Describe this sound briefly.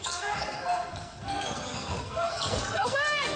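A basketball game on a hardwood gym floor: the ball bouncing as it is dribbled, many short sneaker squeaks, and players' and spectators' voices echoing in the large hall.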